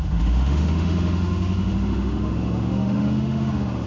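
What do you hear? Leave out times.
Box truck engine running with its catalytic converters cut out, so the exhaust exits straight from the severed pipe.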